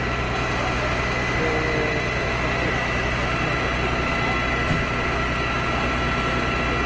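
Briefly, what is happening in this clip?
Fire engine's engine running steadily at the scene with its hoses laid out, a constant low hum with a steady high whine on top.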